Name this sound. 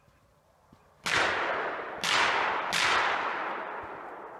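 gunshot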